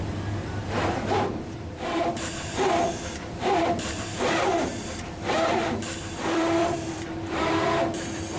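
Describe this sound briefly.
Essemtec SMD pick-and-place machine placing metal domes.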